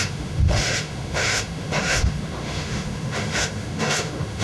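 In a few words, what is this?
scraping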